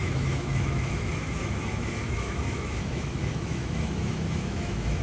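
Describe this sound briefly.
Steady low background noise, even throughout, with no distinct events.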